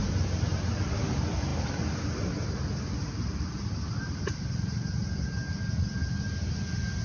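Steady outdoor background noise: a low rumble with a hiss above it. A faint thin whistle-like tone comes in about halfway through, and there is one short click a little after it.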